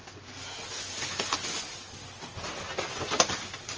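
Broken drywall being handled and dropped into a plastic trash bag: scattered crumbling, rustling and light knocks, with one sharper knock about three seconds in.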